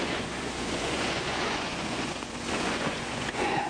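Loud, steady rushing noise like static, filling the pause, with a faint low hum beneath it.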